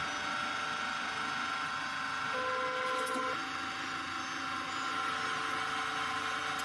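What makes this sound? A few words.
hydraulic press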